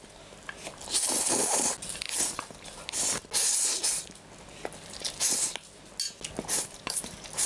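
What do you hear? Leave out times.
Slurping and chewing of a mouthful of instant noodles: repeated wet, hissing sucking bursts at irregular intervals, with quieter chewing between them.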